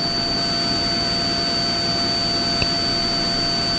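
Steady in-flight cabin drone of a Cessna T182T Skylane's turbocharged 540-cubic-inch Lycoming engine and propeller at cruise power, with a thin, steady high whine over it.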